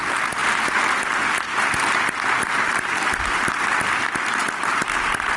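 Audience applauding: many hands clapping in a steady, even patter.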